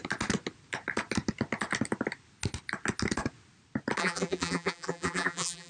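Typing on a computer keyboard: quick runs of key clicks broken by short pauses, as a phrase is typed out.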